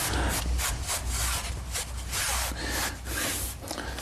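Hands rubbing across the front grille of a soundbar in a few soft, irregular swipes.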